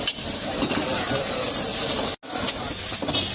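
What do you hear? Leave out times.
Chicken fried rice being stir-fried in a wok over a gas burner: a long steel ladle scraping and knocking against the wok over a steady frying hiss.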